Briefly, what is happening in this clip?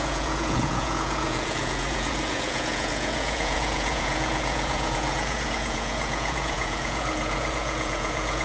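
Kenworth log truck's diesel engine running steadily at close range.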